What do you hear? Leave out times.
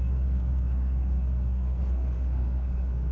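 In-cab sound of a Toyota ToyoAce diesel truck driving on the road: its diesel engine drones with tyre and road noise.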